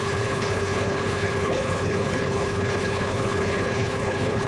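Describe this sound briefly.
Steady engine drone with a constant high-pitched whine, heard from inside a moving farm vehicle's cab.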